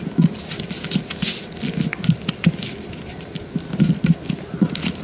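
Fingers folding and creasing a small paper plane against a glass tabletop: scattered soft taps and faint paper rustles at irregular times.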